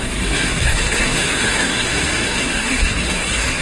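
A boat under way: water rushing and churning along the hull over a low rumble, with wind buffeting the microphone and a couple of dull bumps.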